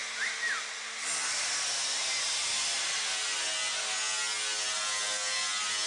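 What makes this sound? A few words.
machine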